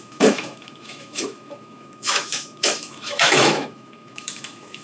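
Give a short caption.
Orange packing tape being peeled off the grey plastic paper transport unit of a Lexmark staple, hole-punch finisher, with plastic clicks and knocks as the part is turned over and set down on the table.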